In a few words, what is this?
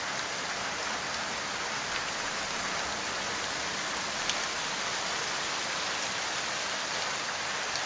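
rain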